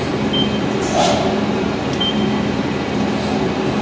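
Steady mechanical hum of an industrial building, with a low drone throughout. A faint short high beep sounds twice, and a brief louder noise comes about a second in.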